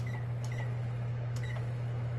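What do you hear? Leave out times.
Pasta boiling in a saucepan on a gas stove.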